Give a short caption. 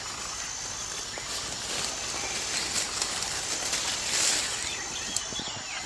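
Jungle ambience with birds calling.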